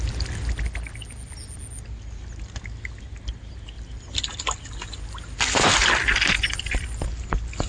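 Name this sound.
fish splash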